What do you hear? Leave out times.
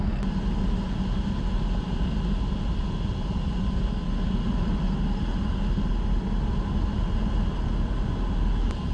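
Steady wind rush on the camera microphone with tyre and road noise from a road bicycle coasting down a gentle slope.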